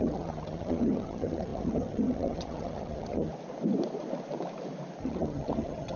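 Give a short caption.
Small waves lapping against the hull of a drifting bass boat, an irregular run of soft slaps and knocks, with a low wind rumble on the microphone coming and going.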